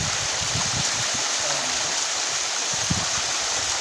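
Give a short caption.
Small waterfall cascading over rock: a steady rush of falling water.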